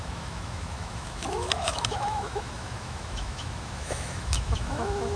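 Brown hens clucking quietly: a short run of low clucks about a second in and another near the end, with a few sharp ticks between them.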